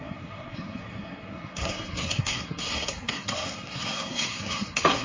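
A spatula stirring popcorn kernels in hot oil in a nonstick pan: a run of quick scrapes and clicks against the pan, starting about two seconds in.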